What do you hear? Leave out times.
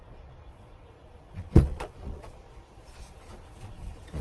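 A van door shutting with one sharp bang.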